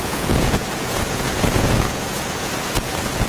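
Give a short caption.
Tour boat running under way: a steady engine hum under the rush of water and wind.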